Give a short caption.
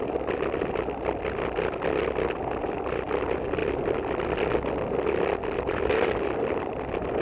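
Road and wind noise of a bicycle riding along a city street, picked up by a camera mounted on the bike.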